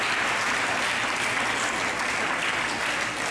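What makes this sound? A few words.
applause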